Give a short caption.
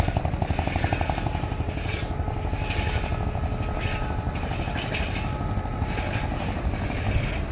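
ALCO diesel-electric locomotive approaching, its engine rumbling steadily with a fast, even throb.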